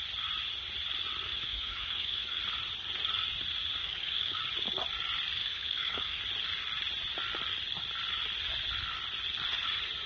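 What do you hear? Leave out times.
Forest night chorus: a steady high-pitched insect drone.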